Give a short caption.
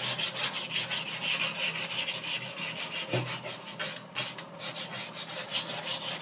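Sandpaper rubbed back and forth along the edges of PVC fan blades, smoothing the rough cut edges.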